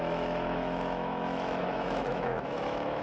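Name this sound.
car engine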